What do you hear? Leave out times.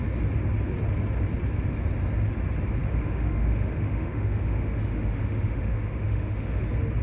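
Steady low rumble of a stopped tram and a city bus idling alongside, heard from inside the tram.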